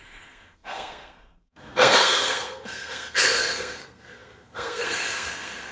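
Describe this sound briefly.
Heavy breathing.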